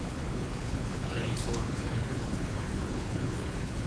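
Steady classroom room noise, a low rumble and even hiss, with a faint distant voice briefly about one and a half seconds in.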